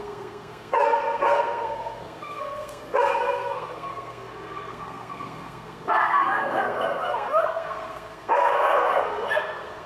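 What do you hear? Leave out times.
Several small dogs barking and yipping.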